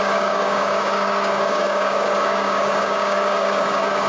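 Metal lathe running, a steady motor hum with a constant whine, as it faces the end of a steel rod.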